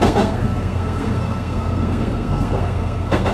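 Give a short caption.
Interior sound of a KiHa 220 diesel railcar under way: a steady low drone of the diesel engine.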